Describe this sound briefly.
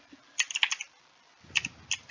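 Computer keyboard typing in irregular runs of quick key clicks, with a few soft low thumps between the runs.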